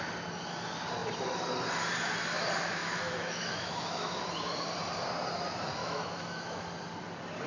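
Several 2WD radio-controlled model cars racing on a carpet track. Their electric motors whine in overlapping tones that rise and fall as the cars accelerate and brake, with the sound echoing around a large sports hall.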